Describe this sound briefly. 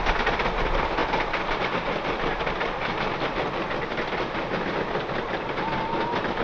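10¼-inch gauge miniature railway passenger trains running, wheels clattering over the rails.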